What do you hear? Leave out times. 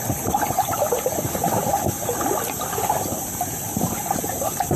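Water sloshing and splashing as people wade through shallow floodwater, an irregular run of swishes with each step. A steady high insect drone sounds throughout.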